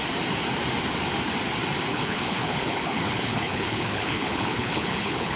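Water from an overflow weir tumbling down low stepped cascades into a stream: a loud, steady rush of white water.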